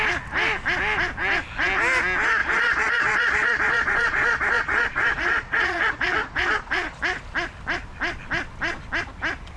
Avenue Alexandre de Lavergne, Merville-Franceville-Plage, France - Ducks
Ducks at Merville-Franceville-Plage, Zoom H6